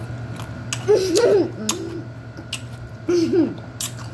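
A young girl's voice making short, playful hooting sounds twice, the pitch sliding up and down, mixed with giggling. A few sharp clicks fall in between.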